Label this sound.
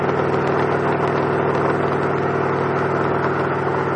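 motorcycle engine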